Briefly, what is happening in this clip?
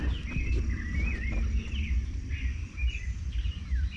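Birds chirping and calling repeatedly in short, warbling phrases over a steady low rumble and hiss, with a thin steady high tone above.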